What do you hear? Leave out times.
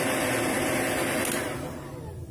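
Hot air gun running steadily at high heat, blowing on a solder-sleeve butt connector to melt the solder and shrink the sleeve.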